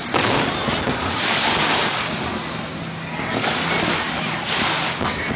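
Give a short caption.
Distant aerial fireworks exploding over the water.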